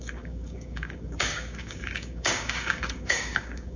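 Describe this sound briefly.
The spiny fins of a whole red snapper being cut off: a series of sharp, irregular crunching snips as the blade goes through the fin spines, with short scraping rustles between them.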